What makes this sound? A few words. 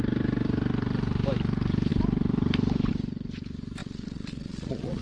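engine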